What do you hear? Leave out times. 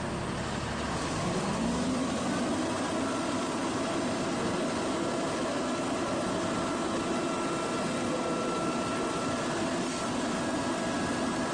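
Peterbilt 310 garbage truck's diesel engine running hard to drive the Amrep front loader's hydraulics as the arms dump a dumpster over the cab and lower it.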